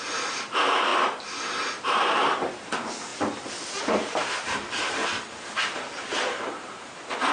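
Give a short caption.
A 16-inch pearl purple latex balloon being blown up by mouth.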